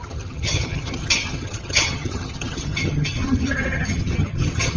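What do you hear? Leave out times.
A flock of ewe lambs trotting over dirt, hooves scuffing.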